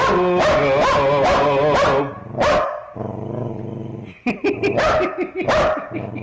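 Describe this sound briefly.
A dog howling and yowling along to scales, in loud wavering pitched cries.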